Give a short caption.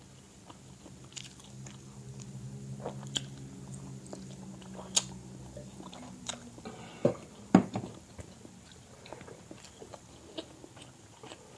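Close-mic eating sounds of grilled chicken eaten by hand: chewing, biting and lip smacks.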